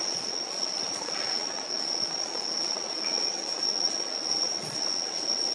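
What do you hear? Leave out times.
Crickets singing in one steady, high, unbroken trill, faint overall, with a few soft knocks scattered through it.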